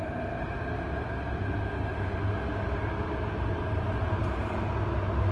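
Hyundai Rotem K-Train metro train pulling away from the platform: the IGBT-VVVF traction inverters and motors give a steady multi-tone whine over the rumble of wheels on rail. The rumble grows louder toward the end as the train gathers speed.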